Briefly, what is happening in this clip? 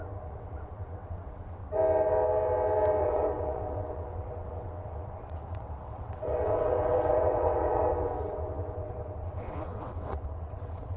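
Approaching locomotive's horn sounding a series of blasts.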